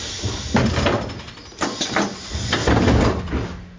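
Air-operated passenger doors of a Mercedes-Benz O 305 G articulated bus working: hissing air with a series of clunks and knocks as the door leaves move and lock, then quieter near the end.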